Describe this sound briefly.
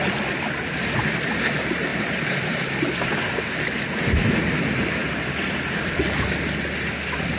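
Small waves washing on the shore with steady wind.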